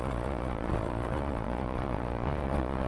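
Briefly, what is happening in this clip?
Steady engine and road rumble inside the cabin of a Mercedes-Benz Travego coach being driven along the road.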